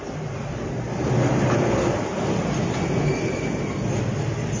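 A steady low mechanical hum with a rushing noise over it, growing louder about one and a half seconds in.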